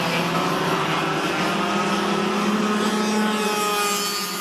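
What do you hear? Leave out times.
Several Yamaha cadet-class racing karts' small two-stroke engines buzzing together in a pack. Their pitches overlap, climbing as they accelerate and dipping as they back off for the corners.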